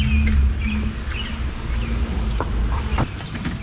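Small birds chirping in short calls over a low, steady rumble, with a couple of light knocks near the end as a mountain bike is set into an SUV's cargo area.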